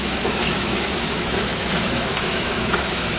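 Water hissing steadily as it sprays in a fine jet from a crack in a grey polybutylene pipe inside an opened wall: a pressurised leak from the cracked pipe.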